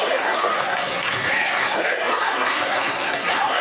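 A basketball bouncing on a hardwood gym floor during live play, a series of short thumps over the shouts and chatter of players and crowd, echoing in a large gymnasium.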